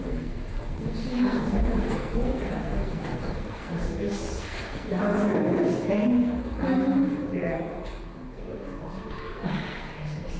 Apartment der Kunst, Munich - In the gallery
Walking in and outside the gallery space, Openning